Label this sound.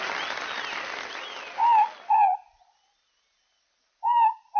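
owl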